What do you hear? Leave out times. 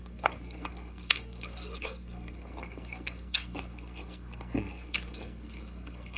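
Close-up mouth sounds of biting and chewing deep-fried, extra-crispy chicken legs: the crispy fried coating crunches in irregular sharp crackles, with chewing in between. A steady low hum runs underneath.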